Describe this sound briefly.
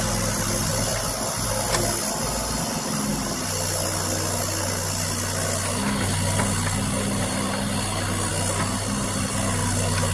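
Kubota U35-4 mini excavator's diesel engine running steadily under working load.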